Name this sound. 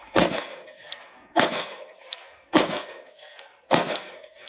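pistol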